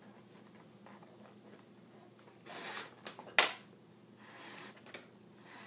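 Leather lace being pulled through the finger holes of a leather baseball glove: a few short swishes of leather rubbing on leather. A sharp click about three and a half seconds in is the loudest sound.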